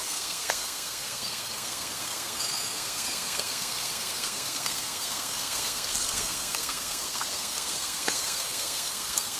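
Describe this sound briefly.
Steady outdoor ambience: an even hiss with scattered light ticks.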